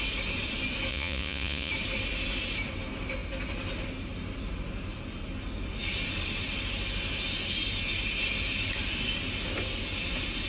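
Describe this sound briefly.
Steady low rumble of crane machinery heard from up in the crane.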